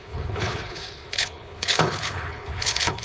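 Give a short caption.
Squash rally.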